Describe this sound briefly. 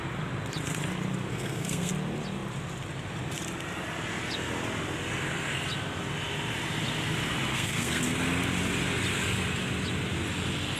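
Motor vehicle engines running in steady traffic.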